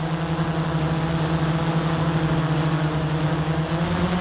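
Hubsan X4 Pro quadcopter's propellers buzzing steadily at one pitch while it flies low.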